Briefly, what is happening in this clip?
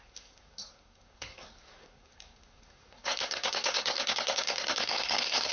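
Knife chopping fast on a cutting board.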